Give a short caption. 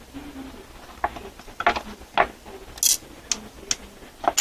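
A small plastic cap being worked onto a tube connector by hand: a string of light clicks and taps.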